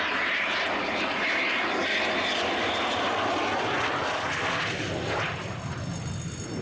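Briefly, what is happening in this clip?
Eurofighter Typhoon's twin EJ200 turbofan engines on landing approach.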